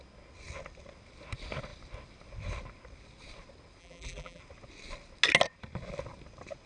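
Footsteps crunching and swishing through dry grass and leaf litter at a walking pace. About two-thirds of the way in there is one loud, short crackle or scrape, like brush or a twig catching against the body.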